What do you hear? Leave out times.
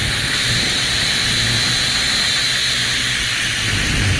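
Syma X1 quadcopter's small electric motors and propellers whining steadily in flight, heard close up from the 808 #11 keychain camera riding on the quad.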